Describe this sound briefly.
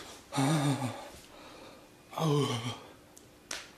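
A man breathing hard through his mouth after eating the Paqui One Chip Challenge chip.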